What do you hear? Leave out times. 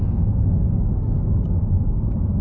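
Steady low road rumble of a car driving on an expressway, heard from inside the cabin: tyre and engine noise with no change in pace.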